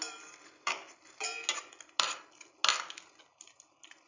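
Hand mixing wet besan batter in a metal bowl. Five irregular sharp knocks from fingers striking the bowl come in the first three seconds, then it quietens.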